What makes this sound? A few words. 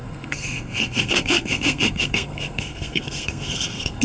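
handling noise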